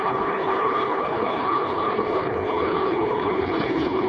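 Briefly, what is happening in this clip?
Airbus A380-842 airliner's four Rolls-Royce Trent 900 jet engines as it flies low toward the listener and passes overhead.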